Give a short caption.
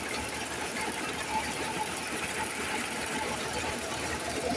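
Tractor-driven wheat thresher running steadily under load as wheat sheaves are fed into it, with the tractor's engine running beneath.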